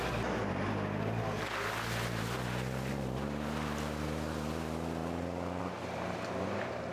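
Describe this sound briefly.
Off-road SUV engine under load.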